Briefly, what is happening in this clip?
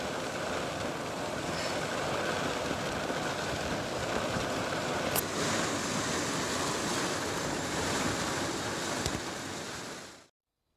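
Heavy rain falling on a car's roof and windows, heard from inside the car.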